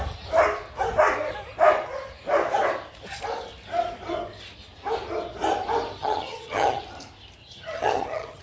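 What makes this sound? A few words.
dog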